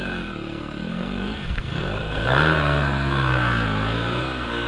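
Dirt bike engine running under a helmet camera, its pitch rising and falling with the throttle while it rides through mud and puddles. There is a single sharp knock about a second in, and the engine is louder and revs harder from about two seconds in.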